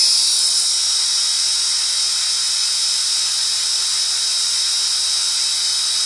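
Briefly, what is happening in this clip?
Align T-Rex RC helicopter's motor and rotor blades running in a steady high-pitched whine.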